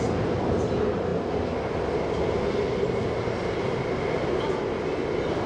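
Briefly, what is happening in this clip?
MTR SP1900 electric multiple-unit train running on the track, heard from inside the passenger car as a steady running noise of wheels and traction equipment.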